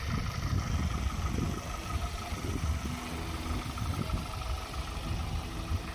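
Wind buffeting the microphone in gusts, a low uneven rumble, with the faint steady hum of an engine running underneath.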